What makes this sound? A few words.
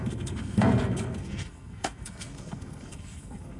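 horse hooves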